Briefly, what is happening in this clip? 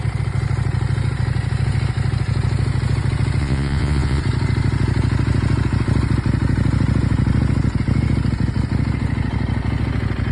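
CFMOTO 800NK's 799 cc parallel-twin engine idling steadily in neutral, a deep, punchy exhaust note with no revving.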